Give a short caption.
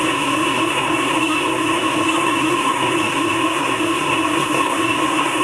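Campbell Hausfeld 60-gallon, 3.2 hp 240 V twin-piston air compressor running steadily as it pumps up its tank toward the shutoff pressure. It makes a constant, even hum and whine without pauses or changes in pitch.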